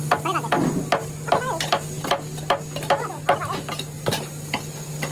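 A steady run of sharp knocks on metal, about two and a half a second, with short rising-and-falling chirps between them.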